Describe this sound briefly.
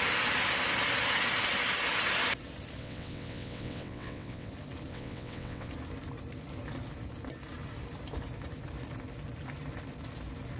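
Sliced mushrooms sizzling in oil in a nonstick wok.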